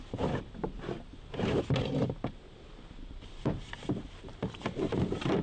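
Irregular wooden knocks and clunks with rustling, as a wooden paddle and packed gear are shifted around inside an Old Town canoe.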